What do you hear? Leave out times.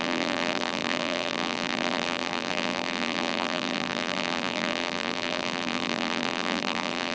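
Samsung WF8804RPA front-loading washing machine in its final spin, the drum turning at a steady high speed with a steady motor hum and whine over a rushing hiss.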